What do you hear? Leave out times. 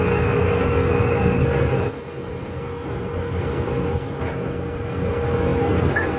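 Drilling rig machinery running with a steady loud drone.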